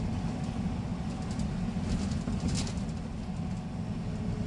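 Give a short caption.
Scania N94UB bus's five-cylinder diesel engine running, heard from inside the passenger saloon as a steady low rumble.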